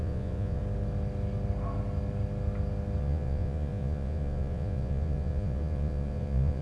Schulstr., Niedertiefenbach, Deutschland - night, transformer startion
hum of a transformer station at night
(Sony PCM D50, Primo EM172)